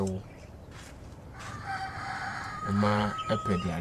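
A rooster crowing once, a single crow of about two seconds that starts about one and a half seconds in and ends on a held note, while a man's voice talks briefly at the start and over the end of the crow.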